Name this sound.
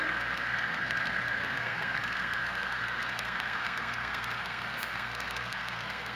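model train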